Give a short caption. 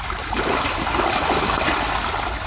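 Water trickling and lapping, with many small splashes and drips.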